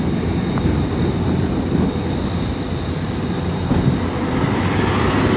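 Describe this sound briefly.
Melbourne W2-class electric tram running on steel street rails.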